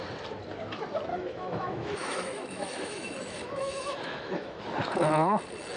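Low outdoor background murmur with a faint steady high-pitched whine, broken about four and a half seconds in by a short drawn-out vocal exclamation.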